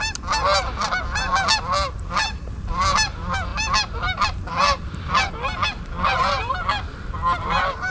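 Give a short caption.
A flock of Canada geese honking, many calls overlapping and continuing throughout, over a steady low rumble.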